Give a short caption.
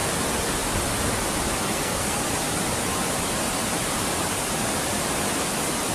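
Waterfall pouring down a steep, smooth rock face into a pool: a steady, even rush of water.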